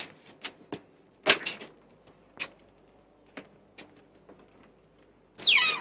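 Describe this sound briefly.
Footsteps and knocks on a hard floor as a door is handled, ending with a door squealing on its hinges in a falling squeal and banging shut, the loudest sound here.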